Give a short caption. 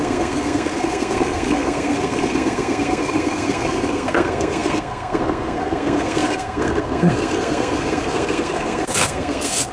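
Drill press motor running with a steady hum while a Forstner bit bores into a wooden block, shavings scraping off.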